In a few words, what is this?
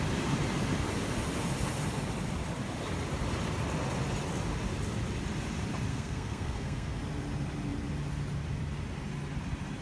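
electric train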